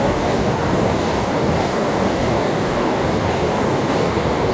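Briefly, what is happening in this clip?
Winooski River in flood after heavy rain: a steady rush of fast, churning floodwater over rapids.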